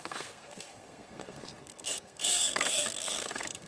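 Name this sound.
fishing reel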